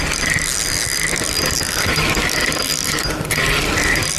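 Fishing reel being cranked: a steady fine clicking from its gears, with a faint pulse about twice a second, as a catch is reeled in.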